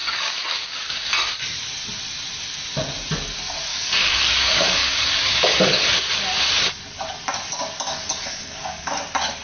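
Ground chili sambal sizzling as it fries in hot oil in a wok, with a metal spoon scraping and stirring it. The sizzle grows much louder for about three seconds near the middle, then drops back, with quick spoon scrapes against the pan.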